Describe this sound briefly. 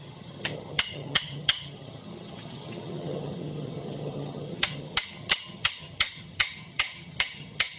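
Sharp metallic tapping: three taps.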